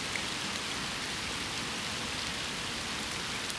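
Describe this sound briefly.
Steady rain falling on a pond's surface: an even hiss.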